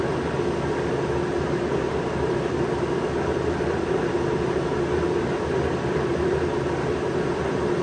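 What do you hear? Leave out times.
Cabin sound of a New Flyer C40LF natural-gas transit bus.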